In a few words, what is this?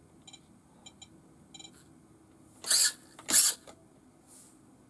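RC transmitter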